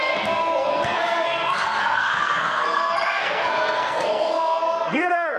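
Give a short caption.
Basketball game in a gym: ball bouncing on the hardwood court under steady shouting from players and spectators.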